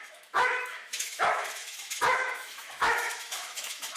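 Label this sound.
dog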